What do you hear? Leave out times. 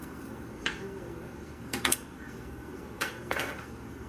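A pot of angel hair pasta boiling with a steady bubbling hiss, with a few sharp clinks of a utensil against the pot as the noodles are stirred and lifted.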